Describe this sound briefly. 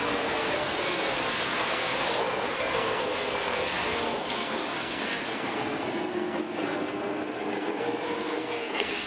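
A field of PASS South super late model stock cars racing in a pack, many V8 engines running hard together, loud and continuous. The combined engine pitch rises and falls in long waves as the pack comes past and goes through the turns.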